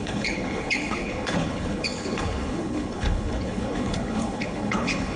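Badminton rally: several sharp racket strikes on the shuttlecock, the loudest a little before the end, with short high squeaks of shoes on the court.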